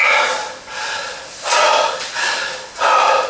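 A man breathing hard, out of breath after high-intensity interval exercise: three loud breaths out at the start, about one and a half seconds in and near the end, with softer breaths between. The first has a short whistle in it.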